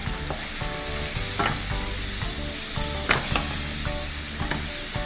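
Sliced onions frying in hot oil with spices, sizzling steadily while a wooden spatula stirs them, scraping and knocking against the pan a few times. The onions are being cooked down until soft and brown.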